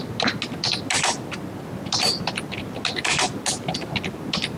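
Typing on a computer keyboard: an uneven run of quick keystrokes with short pauses between clusters.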